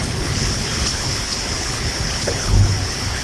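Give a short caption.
Steady rain falling, with water running, under an even high hiss.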